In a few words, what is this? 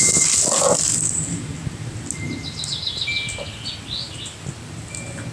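bird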